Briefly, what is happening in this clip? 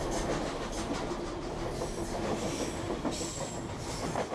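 Freight train of autorack cars rolling past close by: a steady rumble of steel wheels on the rails, broken by frequent clanks and clicks from the cars and wheels.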